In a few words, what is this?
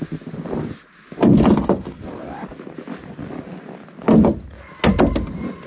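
frozen objects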